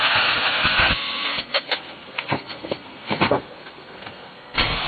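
Clicks and clatter from a cassette in the Pioneer T-818 cassette deck's transport mechanism, in several short clusters. A steady hiss cuts off about half a second in.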